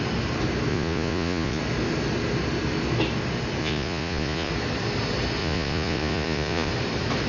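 Steady roar of a commercial wok range's burners and the extraction hood above it, with a few light clinks of a ladle against a wok.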